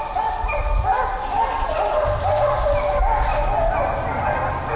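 A pack of hunting hounds baying on a running fox's trail, several voices calling and overlapping without a break.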